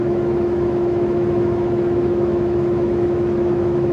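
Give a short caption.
Minimax SC 4 Elite sliding table saw running with a steady whine while a wooden board is pushed through the blade on the sliding carriage.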